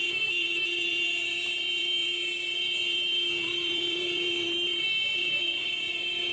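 Vehicle horns held in one long, loud, steady blast. A lower-pitched horn cuts out briefly a little past the middle and then sounds again.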